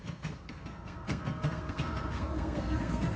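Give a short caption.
Multi-chime horn on a CSX diesel freight locomotive.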